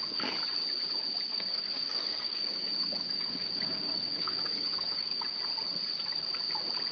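Forest ambience: a steady high-pitched insect drone over a faint trickle of water.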